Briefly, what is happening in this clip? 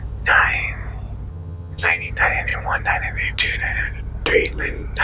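A man whispering numbers one after another in a steady count, with breathy hissing on each word, over a faint steady low hum.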